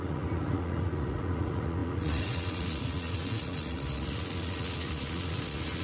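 Glutinous rice cake slices going into hot oil in a frying pan: a sizzling hiss that comes in suddenly about two seconds in and then holds steady, over a steady low hum.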